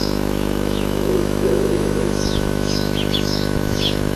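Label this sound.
bird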